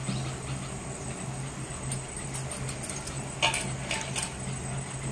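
Glass bangles clinking and a hand rustling through damp rice flour as it is scooped and packed into a bamboo puttu tube, with two sharper clinks in the second half. A steady low hum runs underneath.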